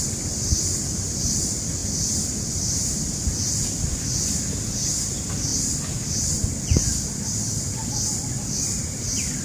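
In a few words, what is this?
insects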